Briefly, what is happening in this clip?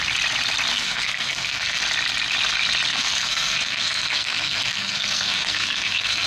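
Whole mullet frying in hot oil in a pan.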